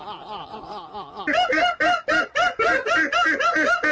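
A rapid run of short, pitched vocal-like sounds, about four or five a second, each rising then falling in pitch. They get much louder about one and a half seconds in.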